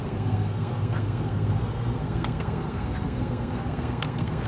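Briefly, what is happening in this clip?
Steady low machine hum, with a few scattered light clicks as hoses and fittings are handled and reconnected on an oxygen concentrator's compressor.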